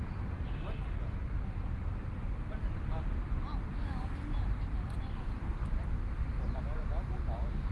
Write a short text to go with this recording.
Walking through the park, Aircraft flying through, Traffic Sound